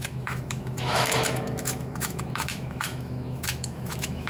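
Hoof pick scraping and clicking against the sole and shoe of a horse's lifted hoof: a run of short, sharp scrapes, with one longer rasping scrape about a second in.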